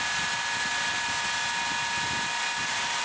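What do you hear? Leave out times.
Fire engine's engine and rear-mounted water pump running steadily with a hose coupled to the pump: an even mechanical drone with a steady high whine. It comes after a brief gust of wind on the microphone and a short break.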